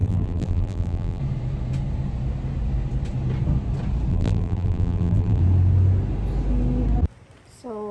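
Engine and road rumble heard from inside a moving ambulance, steady and low with a few sharp knocks, swelling louder around five and a half seconds in and cutting off suddenly near the end.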